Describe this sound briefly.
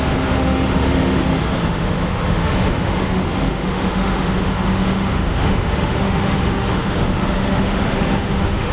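1989 Gillig Phantom transit bus under way, heard on board.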